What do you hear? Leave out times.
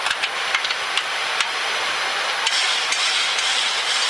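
Steady rushing cockpit noise of a Boeing 737-800 rolling fast along the runway, made up of airflow and engine noise, with scattered sharp clicks and rattles.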